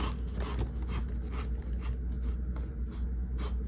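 Close-up crunching and chewing of a dry cornstarch chunk, a run of crisp crunches about three a second.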